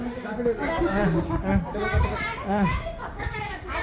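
Several people, children among them, talking over one another in a room: overlapping chatter with no single clear speaker.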